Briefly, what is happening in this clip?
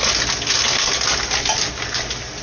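Plastic wrapper of a cheese slice crinkling and crackling as it is peeled open by hand.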